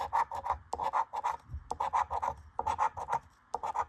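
A coin scratching the coating off a scratch-off lottery ticket in quick, repeated short strokes.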